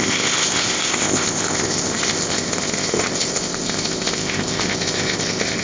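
Two thick steaks sizzling in a skillet on a two-burner camp stove: a steady frying hiss with scattered small pops and crackles.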